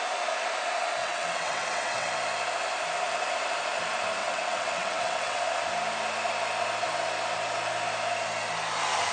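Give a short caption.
Xiaomi Mijia Mi Ionic hair dryer (CMJ01LX3) running steadily, a rush of blown air with a steady motor whine. It is set to its alternating hot-and-cold air mode.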